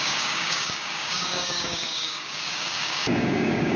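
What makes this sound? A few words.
gas forge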